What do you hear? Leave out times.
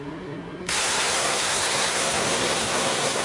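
CNC waterjet cutter's high-pressure jet hissing loudly as it cuts through a plate.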